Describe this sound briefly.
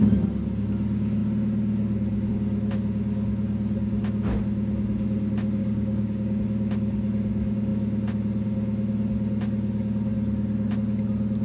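1990 Mazda Miata's 1.6-litre inline-four starting on a makeshift straight pipe, its stock exhaust having broken off.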